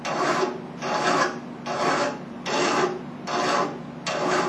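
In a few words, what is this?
file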